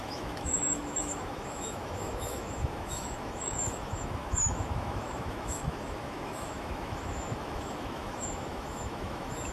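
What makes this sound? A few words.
wren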